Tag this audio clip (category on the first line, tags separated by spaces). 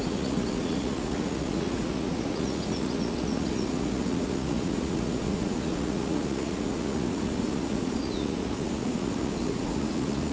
Soundscapes > Nature
phenological-recording raspberry-pi nature sound-installation modified-soundscape weather-data natural-soundscape Dendrophone alice-holt-forest artistic-intervention data-to-sound soundscape field-recording